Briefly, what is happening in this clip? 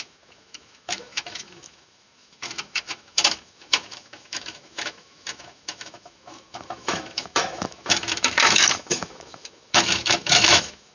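Clicks, knocks and scraping of a CPU heatsink-fan and its plastic retention bracket being handled on a motherboard.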